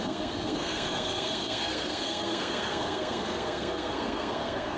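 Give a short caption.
Bombardier Flexity tram running past close by on curved track, growing louder as it nears and staying loud while it passes, with a high wheel squeal that comes and goes.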